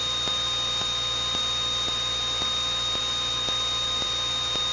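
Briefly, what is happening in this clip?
Steady cockpit drone of a Cessna 172N gliding down final approach to landing.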